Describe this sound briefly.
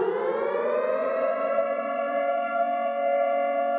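Siren wailing.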